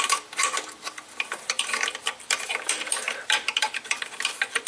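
Irregular small metal clicks and ticks of a long hex key working a bolt as it is threaded into the intake manifold of a MK4 VW Golf 2.0L.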